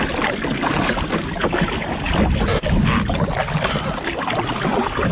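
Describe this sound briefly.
Kayak paddling: a double-bladed paddle dipping into and pulling through lake water in irregular strokes, with splashes and drips, and water washing along the hull.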